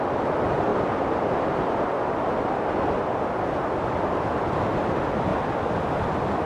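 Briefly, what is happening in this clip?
Steady wind blowing across an open snowfield and buffeting the microphone, a continuous rushing noise with no let-up.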